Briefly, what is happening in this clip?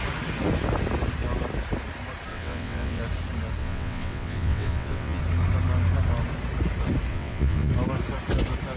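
Car engines idling in a crowded, jammed street, with people's voices in the background.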